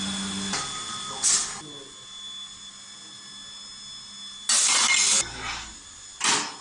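A steady machine hum that stops about half a second in. Then metal clanks of steel keychain molds being handled at the press: one sharp clank, a louder clatter about four and a half seconds in lasting under a second, and another sharp clank near the end.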